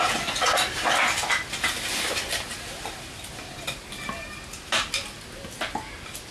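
Irregular clinking and knocking of hard objects being handled, densest in the first second and a half, with a few sharper knocks around five seconds in.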